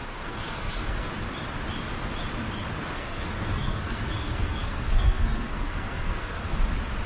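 Clear mountain river flowing over stones: a steady rushing babble with an uneven low rumble. Over it, a bird repeats a short high note about twice a second until about two-thirds through, and a brief rising chirp comes twice.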